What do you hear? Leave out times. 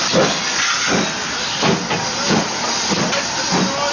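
Steam locomotive, GWR 4575 class 2-6-2 tank engine No. 5542, hissing steam at a standstill.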